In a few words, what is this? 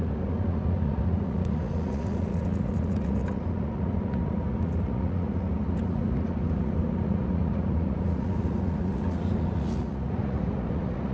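ship engine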